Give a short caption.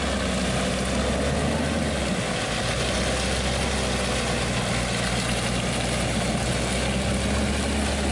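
Four-wheel-drive engines running steadily while a bumper-mounted winch hauls a bogged Nissan GU Patrol out of the mud.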